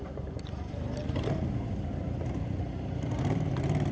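Motorcycle engine idling with a low, steady note that grows a little louder about three and a half seconds in, with a few light clicks over it.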